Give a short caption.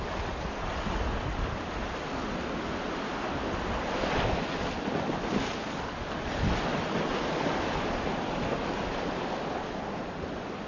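Small sea waves washing and breaking over a rocky shore, with wind buffeting the microphone. A few brief knocks stand out.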